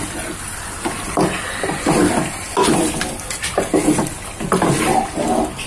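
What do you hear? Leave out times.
Raw chicken pieces sizzling in hot oil and ginger-garlic masala paste in a metal pot, stirred with a spatula.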